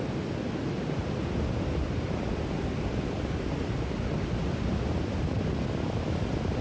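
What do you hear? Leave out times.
Wind buffeting the microphone over the steady wash of sea surf.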